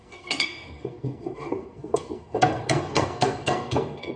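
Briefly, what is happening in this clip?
Steel pry bar clinking and scraping against the cast differential case as the two case halves of a Land Cruiser front differential are levered apart at the pry lugs.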